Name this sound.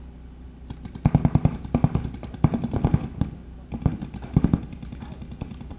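paintball marker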